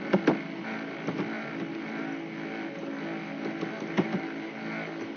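A steady mechanical drone with a few scattered sharp clicks.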